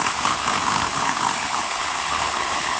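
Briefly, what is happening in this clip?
Black+Decker CS1518 corded electric chainsaw, its 15-amp motor running at full speed with the chain cutting through a thick tree limb: a steady, high motor whine under load, unbroken for the whole cut.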